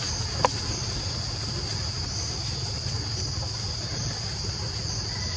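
Steady high-pitched drone of insects calling, over a low background rumble, with a single short click about half a second in.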